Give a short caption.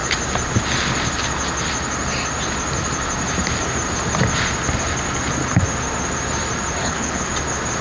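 Insects trilling steadily in a high, evenly pulsing drone, with a few sharp clicks and knocks scattered through.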